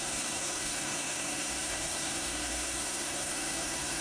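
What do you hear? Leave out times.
Leister hot-air blower running steadily, its motor holding one steady hum under a rush of air.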